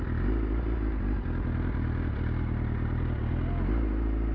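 Sport motorcycle engine running with a low, steady note at idle and low speed, the note growing fuller about four seconds in.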